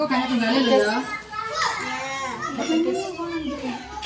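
Children's voices chattering and calling out as they play, with talk from other people mixed in.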